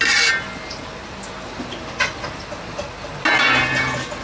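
A metal pot lid is lifted off with a ringing clank, then a metal spatula scrapes and knocks against the pot while turning cooked rice, with a second loud clatter about three seconds in and a couple of knocks near the end.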